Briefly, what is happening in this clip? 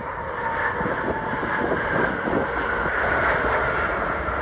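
Airbus A340-600's four Rolls-Royce Trent 500 turbofans on landing approach, a steady jet noise with a whine.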